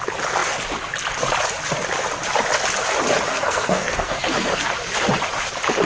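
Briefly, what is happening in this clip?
Water sloshing and splashing as people wade through a shallow creek, with irregular splashes over a steady hiss.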